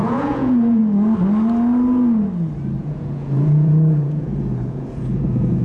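Lamborghini Huracan Performante's V10 engine revving as the car accelerates. The pitch climbs sharply at the start, stays high with a small dip, and falls back about two and a half seconds in. A shorter rev follows about four seconds in before the engine settles.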